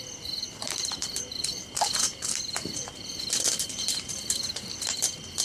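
Crickets chirping steadily in a fast pulsing trill, with a handful of sharp clicks and crackles over it, the first about half a second in and the loudest near the end.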